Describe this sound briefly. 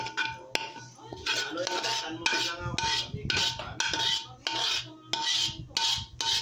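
A spatula scraping around the inside of a cooking pan in many short, irregular strokes, scooping thick spaghetti sauce out.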